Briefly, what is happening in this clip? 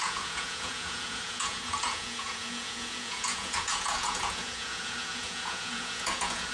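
Plastic balls of a K'nex ball machine rolling and clattering along plastic tracks and motor-driven lifts: many irregular small clicks and rattles over a steady whir.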